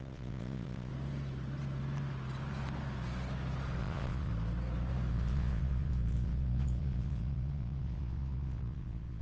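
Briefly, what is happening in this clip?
Toyota Land Cruiser Troop Carrier driving over a rough 4WD track: a steady engine drone with tyre and body noise from the track.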